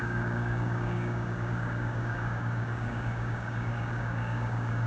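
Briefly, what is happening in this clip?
A steady low hum over a background of noise, with a few faint, short high chirps now and then.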